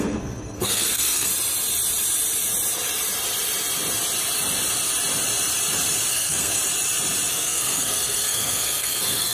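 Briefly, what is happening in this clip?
ABS core slitting machine cutting a spinning ABS plastic core tube with its saw-tooth blade: a steady hissing cutting noise over the motor.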